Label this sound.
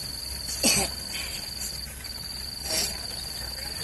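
insect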